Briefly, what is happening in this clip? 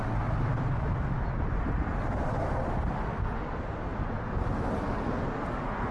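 Street traffic: cars driving past close by, a steady rush of tyre and engine noise with a low rumble.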